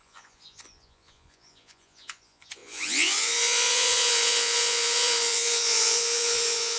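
Dremel rotary tool with a small cutting disc spinning up about two and a half seconds in, running at a steady high-pitched whine, then winding down and falling in pitch near the end. Before it starts there are a few faint clicks of handling.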